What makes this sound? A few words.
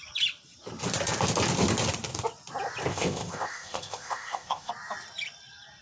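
chicken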